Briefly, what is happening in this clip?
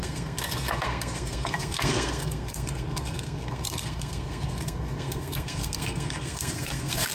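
Plastic-wrapped amenity packets crinkling as they are picked up and handled, in about five separate bursts.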